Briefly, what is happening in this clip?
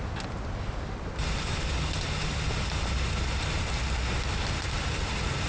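Campfire crackling, with scattered sharp pops and snaps over a steady low rumble.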